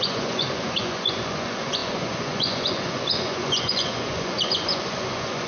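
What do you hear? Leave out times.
Baby chicks peeping: short, high peeps, often in quick runs of several at a time.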